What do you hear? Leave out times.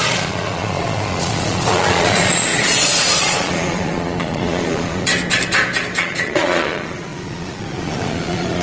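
Slag being scraped off fresh stick (arc) welds on steel with a hand tool.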